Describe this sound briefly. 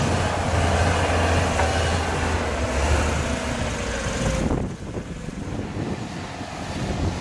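Mercedes Unimog U421's 2.4-litre four-cylinder diesel engine running at low revs while the truck crawls off-road, its pitch rising and falling a little with the load.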